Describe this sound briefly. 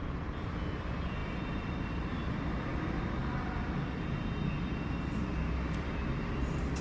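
Steady low rumble of road traffic.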